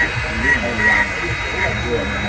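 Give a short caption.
Handheld corded engraving tool running with a steady high whine as its bit cuts into the granite of a headstone, deepening the engraved lettering.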